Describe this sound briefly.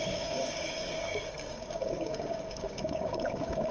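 Scuba diver breathing through a regulator, heard underwater.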